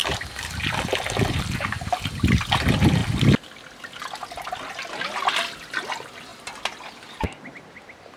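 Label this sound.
water splashing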